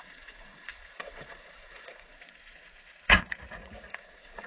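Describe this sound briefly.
Underwater sound picked up by a diver's camera during night spearfishing: a steady hiss of water with scattered sharp clicks.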